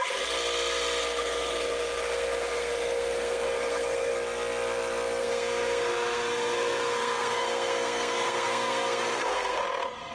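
Clarke American OBS-18 orbital floor sander switched on, its electric motor running with a loud, steady hum. It is switched off about nine seconds in and winds down.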